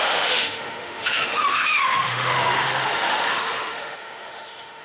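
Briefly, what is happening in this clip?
Car engines running on the road.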